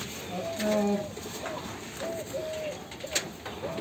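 A bird calling over and over with short, arched calls, with a sharp click about three and a half seconds in.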